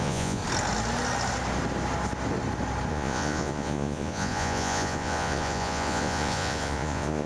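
Steady low rumble of vehicle engines.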